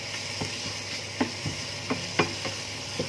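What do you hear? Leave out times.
Minced meat and sliced scallions sizzling steadily in a hot ceramic-coated frying pan, with irregular scrapes and taps of a wooden spatula against the pan as they are stir-fried.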